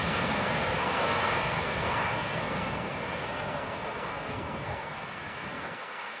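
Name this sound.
jet airliner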